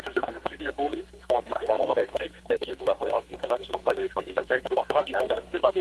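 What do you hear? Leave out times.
Speech only: a voice over a telephone line, cut off above the speech range, with a steady low hum underneath.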